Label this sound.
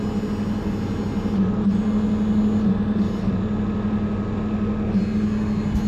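3D printer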